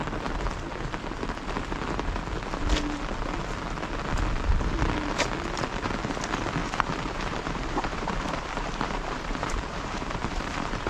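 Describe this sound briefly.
Steady rain falling on a gravel road and wet ground.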